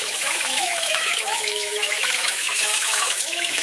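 Kitchen tap running in a thin, steady stream onto a plastic onion chopper's blade grid in the sink, splashing, while a small plastic cleaning brush scrubs at the grid.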